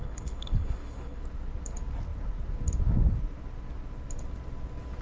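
Computer mouse button clicks: a few soft, scattered clicks and a sharper one near the end, over a faint low hum.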